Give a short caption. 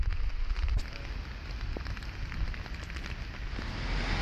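Steady hiss of rain with scattered crackling raindrop ticks.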